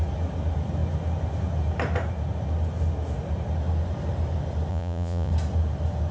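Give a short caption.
Steady low rumble at a lit gas stove while an empty wok heats over the flame, with a few light clicks and knocks scattered through it.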